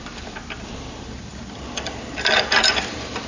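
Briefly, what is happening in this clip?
Metal turning handle being spun by hand onto a threaded shaft over greased flat washers: faint scattered metal clicks and light knocks.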